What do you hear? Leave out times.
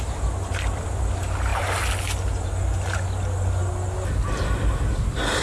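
Stones and mud being scooped out of a shallow, trickling canal channel by hand: a few scattered scrapes and splashes over a steady low rumble.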